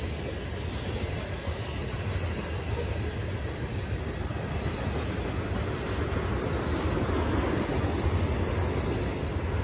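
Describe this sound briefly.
Florida East Coast freight train's tank cars rolling past close by: a steady, loud rumble of steel wheels on rail.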